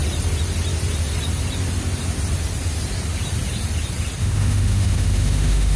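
A low, steady engine-like drone that gets louder about four seconds in.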